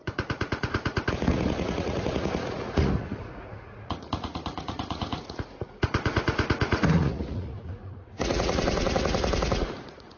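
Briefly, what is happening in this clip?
Machine-gun fire: long automatic bursts of rapid shots, one run after another.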